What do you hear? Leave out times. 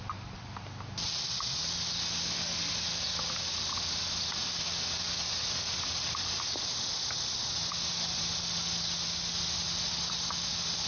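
Steady, high-pitched insect chorus droning without a break.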